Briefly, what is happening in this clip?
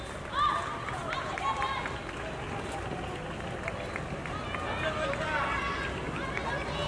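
Women's voices calling out during a field hockey game over a steady outdoor hiss.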